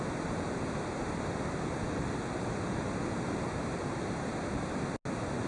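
Low, steady hiss with no distinct events, broken by a momentary dropout to silence about five seconds in.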